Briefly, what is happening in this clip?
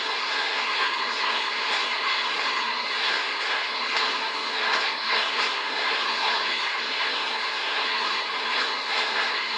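Countertop electric blender running steadily as it blends a liquid papaya-and-milk shake.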